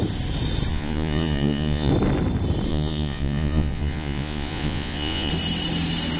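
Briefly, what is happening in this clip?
Double-decker bus under way, its engine and road noise making a steady, dense low rumble.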